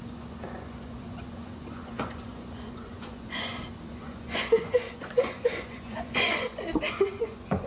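Stifled laughter: a string of short breathy chuckles and snorts through the second half, over a steady low hum.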